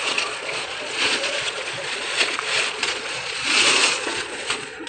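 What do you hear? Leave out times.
Plastic carrier bag rustling and crinkling irregularly as a hand digs through it.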